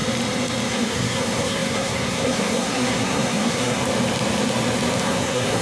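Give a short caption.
Cruise ship MSC Grandiosa's propellers and machinery at slow speed, heard underwater through a hydrophone: a steady hum of several held tones, the strongest mid-pitched, over a hiss, with a few faint clicks.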